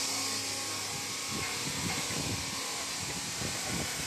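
Marble-processing machines running: a steady, loud machine noise with a high hiss and a constant hum, with some low knocks and clatter in the middle.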